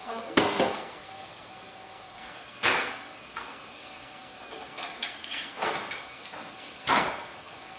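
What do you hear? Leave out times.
Commercial kitchen clatter.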